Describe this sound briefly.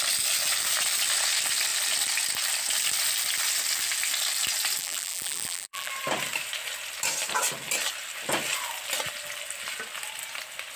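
Sliced onions and green chillies frying in hot oil in a metal wok: a loud, steady sizzle that slowly dies down.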